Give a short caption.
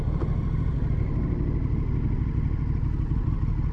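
KTM 1290 motorcycle running on the move, its engine note under heavy wind rush.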